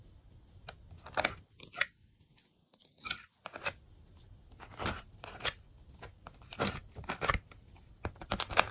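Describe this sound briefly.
Irregular sticky pops, crackles and scraping from hands working glossy slime and digging colour out of a clear plastic palette with a small spatula.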